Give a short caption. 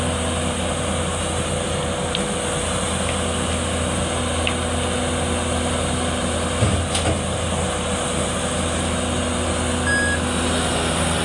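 Diesel engine of a Bobcat skid-steer loader running steadily, a waste truck's engine running with it. A few sharp knocks and clatters of timber and a rake sound over the engine hum.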